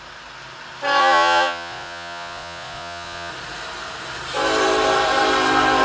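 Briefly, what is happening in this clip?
Norfolk Southern diesel locomotive's multi-note air horn sounding three blasts: long, short, long. A lower rumble of the train runs underneath.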